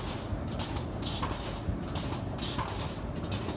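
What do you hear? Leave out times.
Automatic paper cone machine running.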